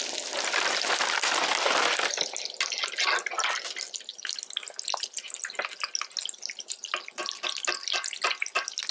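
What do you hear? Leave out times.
Hush puppies and crinkle-cut fries deep-frying in hot grease in cast iron Dutch ovens.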